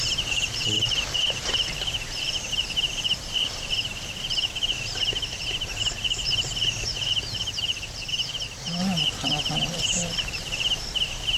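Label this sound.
insects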